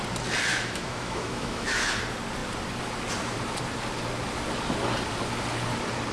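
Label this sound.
running water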